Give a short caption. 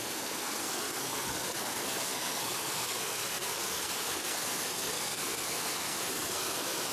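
Small waterfall cascading over rocks.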